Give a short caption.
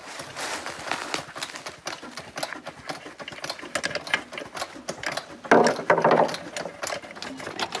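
Ratchet wrench clicking rapidly as the lug nuts on the tractor's rear wheel are worked loose.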